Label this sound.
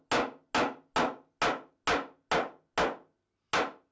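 hammer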